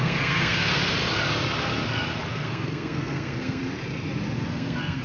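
A motor running with a steady low hum, with a loud hiss for about two seconds near the start.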